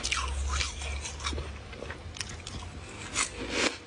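Mouthful of freezer frost being bitten and chewed: a run of sharp, crisp crunches, over a steady low hum.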